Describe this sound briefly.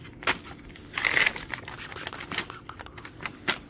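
Brown paper bag crinkling and crackling in scattered bursts as a cat shifts on it.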